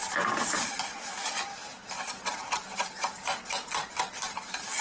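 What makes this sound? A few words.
sponge dauber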